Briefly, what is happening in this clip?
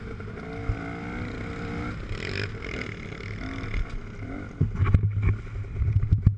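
Dirt bike engine, heard from a helmet camera, revving up and falling back again and again as the bike climbs a single-track trail.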